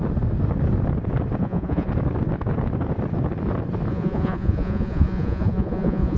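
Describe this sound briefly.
Heavy wind buffeting the microphone of a camera moving along a road, with the low rumble of travel underneath.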